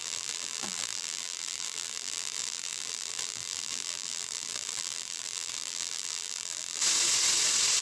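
Food sizzling steadily in a frying pan on a gas hob.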